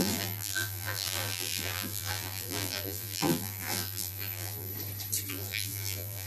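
Close-up eating sounds: wet chewing, lip-smacking and fingers working through chicken and rice, as a string of small clicks and squishes. Two louder knocks against the table, one right at the start and one about halfway, over a steady low electrical hum.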